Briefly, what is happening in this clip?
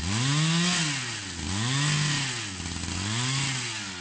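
Husqvarna 395 two-stroke chainsaw cutting rubberwood logs. The engine is revved up to full throttle and drops back to idle again and again, with quieter idling stretches between cuts.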